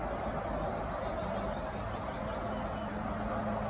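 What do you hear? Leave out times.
Steady low rumble of distant vehicle traffic.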